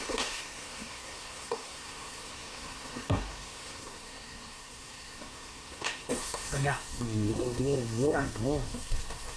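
Food sizzling in oil in a frying pan while a wooden spoon stirs it, with scattered clicks and a louder knock of the spoon against the pan. A brief wavering pitched sound joins in the middle. The sizzle cuts off near the end and a sharp knock follows.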